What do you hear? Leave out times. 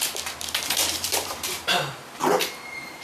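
Welsh Corgi puppy and a cat play-fighting on a wooden floor.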